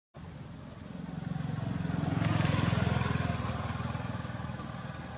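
A motorbike passing by: its engine drone swells to a peak a few seconds in, then fades away. A split-second dropout to silence comes right at the start.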